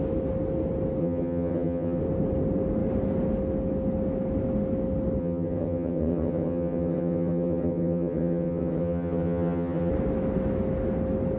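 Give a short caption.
A steady pure tone a little above 500 Hz, held without change, over a low rumbling drone.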